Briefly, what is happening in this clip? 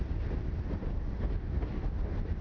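New York City Subway 1 train cars rolling past close by: a loud, steady rumble of steel wheels on the rails, with clicking as the wheels pass over rail joints.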